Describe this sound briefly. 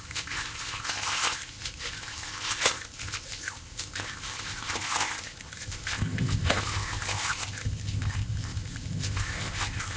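Gritty sand-cement chunk crumbling in wet hands over a tub of water: sand grains and crumbs trickle and patter into the water, with scattered sharp crunches and small splashes.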